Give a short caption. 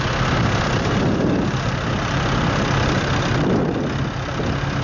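Ford farm tractor's diesel engine running steadily while towing a loaded boat trailer.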